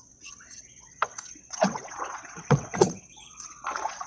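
A gill net being pulled by hand over the side of a small boat: water splashing and dripping off the net, with several sharp knocks against the hull.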